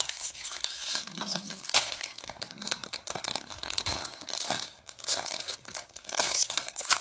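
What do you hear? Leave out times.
Foil wrapper of a baseball card pack being torn open and crinkled by hand.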